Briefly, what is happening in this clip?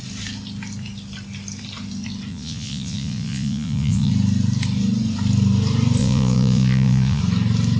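Battered breadfruit sticks deep-frying in a pan of hot oil: a steady crackling sizzle, with scattered light clicks of chopsticks and a spoon against the pan and batter bowl.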